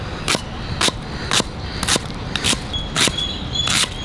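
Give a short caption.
Large knife slicing red onion on a wooden chopping block.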